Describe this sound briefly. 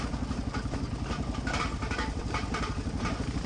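Single-cylinder four-stroke ATV engine running under way on a rough trail, its revs rising and falling.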